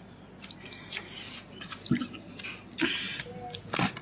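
A hand stirring and rubbing dry flour in an aluminium bowl: soft, irregular rustling and scraping, with one sharp knock about four seconds in.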